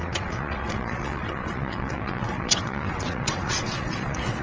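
A person eating with chopsticks from a bowl of stir-fried meat and rice: chewing, with a few sharp clicks, the loudest a little past the middle, over a steady background hiss.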